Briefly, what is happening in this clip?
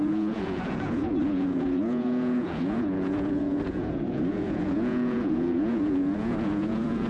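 A Kawasaki 250cc four-stroke motocross bike engine at race pace, close up. Its note climbs and drops again and again as the rider works the throttle and shifts gears through the straights and jumps.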